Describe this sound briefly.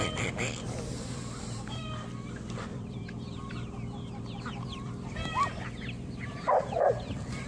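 Chickens clucking and calling.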